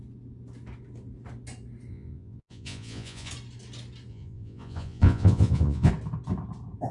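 A small dog's claws tapping on a hardwood floor as it moves about, with a burst of fast scrabbling clatter a little past halfway as it spins around.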